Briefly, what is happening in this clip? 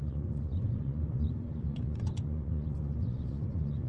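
Car travelling at steady speed: a constant low rumble of road and engine noise.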